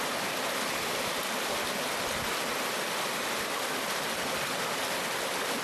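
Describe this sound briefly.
A shallow, rocky river rushing over rapids: a steady, loud roar of white water tumbling over rocks.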